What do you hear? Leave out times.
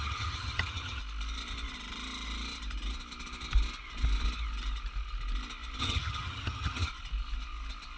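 Dirt bike engine being ridden off-road, its pitch rising and falling with the throttle, over a heavy low rumble, with a few sharp knocks from the bike hitting bumps.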